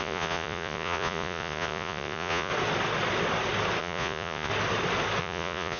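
Water rushing steadily into a canal lock chamber as the lock fills. The sound cuts off suddenly near the end.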